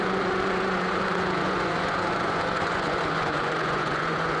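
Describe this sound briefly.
West Bend two-stroke kart engine running hard on a lap.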